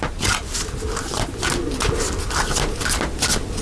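A deck of tarot cards being shuffled by hand: a run of short, irregular flicks and slaps of card against card, several a second.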